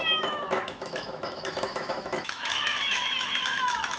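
Two high, cat-like meows: a short one falling in pitch right at the start, and a longer one from about halfway that drops at the end, over light clicking and rattling.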